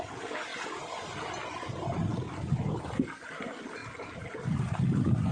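Water gushing and running in a shallow stream, with splashing as a large aluminium pot is filled and rubbed out by hand in the flow. A single sharp knock about three seconds in.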